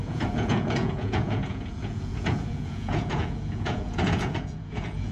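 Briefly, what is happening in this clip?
Sany SY215C crawler excavator working: its diesel engine and hydraulics run steadily, with frequent clanks and scrapes as the bucket grades a slope of dirt and stones.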